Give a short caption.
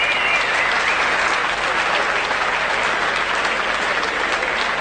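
Large indoor crowd applauding steadily.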